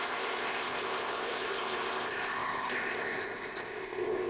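KitchenAid tilt-head stand mixer running on high, its wire whisk beating egg whites and sugar into meringue toward stiff peaks. It is very loud, with a fast ticking rattle over the motor hum. About three seconds in the sound dips briefly, then comes back as a steadier hum.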